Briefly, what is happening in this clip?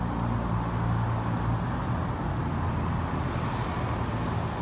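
A vehicle engine runs steadily amid road and traffic noise, with a continuous low hum that rises and falls slightly.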